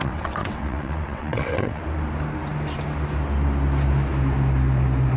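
Diesel fuel filter housing lid on a VW Golf 1.6 TDI being worked loose and lifted off the filter: a few small clicks and knocks, the sharpest about one and a half seconds in, over a low steady hum.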